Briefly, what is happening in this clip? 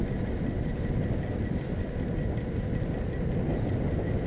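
A mountain bike rolling fast down a rough dirt road, with wind buffeting the microphone and the frame rattling over the surface, and scattered jolts from bumps.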